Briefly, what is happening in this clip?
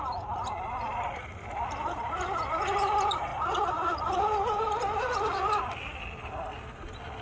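Electric motors and geartrains of 1/10-scale Axial SCX10 RC rock crawlers whining in short spells, the pitch wavering up and down with the throttle as they crawl over rock. A steady low rumble runs underneath.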